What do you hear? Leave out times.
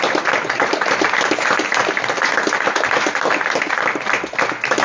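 Theatre audience applauding: dense, steady clapping of many hands that breaks out at once and keeps going.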